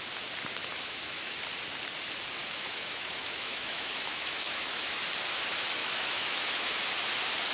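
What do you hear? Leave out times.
Steady rain falling on the trees and leaf litter of a wood, an even hiss.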